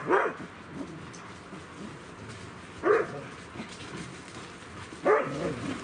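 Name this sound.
dog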